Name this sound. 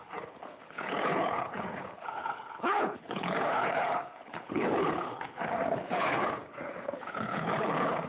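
tiger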